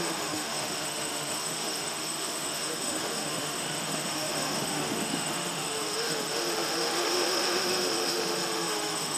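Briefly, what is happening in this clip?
A tricopter's electric motors and propellers whining in flight, picked up by its onboard camera; the pitch wavers up and down as the throttle changes, with a thin steady high whine above it.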